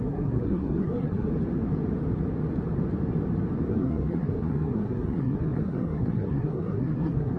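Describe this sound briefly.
Passenger airliner cabin noise in flight: a steady, low rumble of engine and airflow noise that stays even and unbroken.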